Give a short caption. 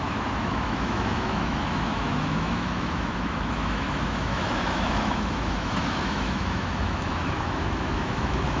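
Road traffic.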